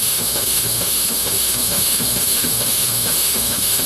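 A homemade compressed-air ram engine running steadily: a constant hiss of air exhausting through its valve blocks over a rapid mechanical clatter of the slapper and valve linkage. The valve arm is bumping against a finger held as a makeshift stop against over-travel, which keeps it running.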